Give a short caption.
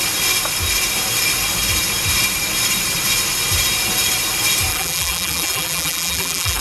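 On-car brake lathe running, spinning the brake rotor while its cutting bit resurfaces the face to take off the rust. A steady high whine over a running hum, with irregular low thumps.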